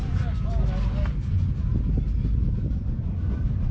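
A 1969 Massey Ferguson 135's 2.5-litre three-cylinder diesel engine running steadily, with a deep, even low-pitched sound.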